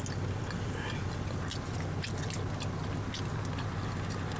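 Close-up biting and chewing of a slice of pesto basil pizza, with many short, wet mouth clicks and small crackles scattered through. A steady low hum runs underneath.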